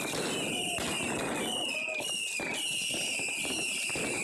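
Fireworks going off at close range: a dense crackle of firecrackers with many sharp bangs, under a high whistle from whistling fireworks that comes again and again, dipping slightly in pitch each time.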